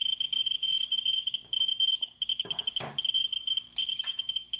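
Ludlum Model 3 survey meter's audio clicking at a very high count rate, the clicks crowding into a high-pitched, flickering buzz, as its Model 44-9 pancake probe picks up radiation from torbernite/kasolite uranium ore. The rate is far off the scale on the meter's lowest range. A brief knock about three seconds in.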